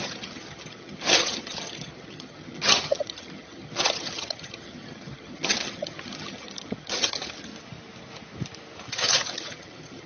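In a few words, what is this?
chip bag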